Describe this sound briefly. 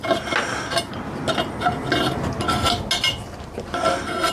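Cut metal spokes from a Honda GL1000 Goldwing wheel clinking and rattling as they are pulled out of the hub and rim by hand and tossed onto a pile. Small clinks run throughout, with several louder clattering rings.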